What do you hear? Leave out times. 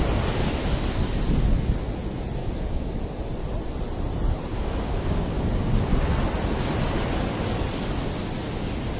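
Rough surf breaking and washing up a sandy beach.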